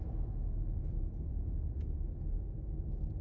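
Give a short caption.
Car driving at steady speed, heard from inside the cabin: an even, low rumble of tyre and engine noise.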